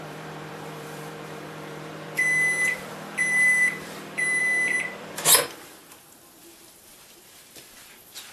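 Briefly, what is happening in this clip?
Daewoo microwave oven running with a steady hum.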